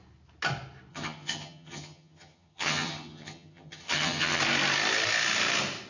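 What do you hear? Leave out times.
Cordless impact wrench hammering in several bursts.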